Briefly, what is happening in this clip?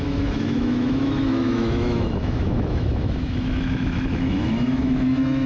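Pit bike engine heard from the rider's own bike, revving up hard and dropping back off the throttle several times as it goes through the corners.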